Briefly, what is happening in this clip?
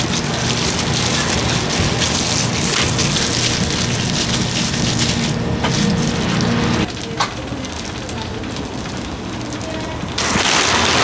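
Hotteok frying in oil on a griddle: a steady sizzle, with a few sharp clicks along the way.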